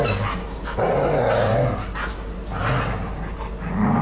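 Two small dogs playing together, barking and growling in about four short bursts.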